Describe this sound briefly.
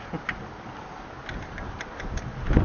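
Wind buffeting the microphone in uneven rumbling gusts.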